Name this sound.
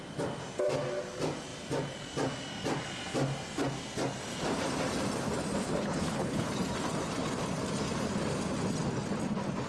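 steam train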